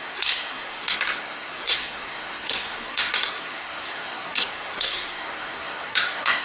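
Blacksmith's hand hammer striking a hot steel spoon handle on an anvil: about a dozen irregular blows, some in quick pairs, each with a short metallic ring.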